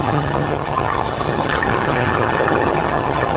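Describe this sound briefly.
Underwater sound through a GoPro's waterproof housing resting on the sea bed: a steady muffled rushing.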